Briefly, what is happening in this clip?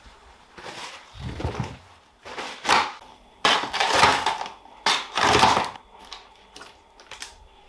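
Paper towel crinkling and rustling against raw chicken drumsticks as they are patted dry by hand.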